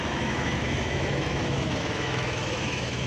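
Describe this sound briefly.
Steady traffic noise of passing motor vehicle engines, rising and falling as vehicles go by.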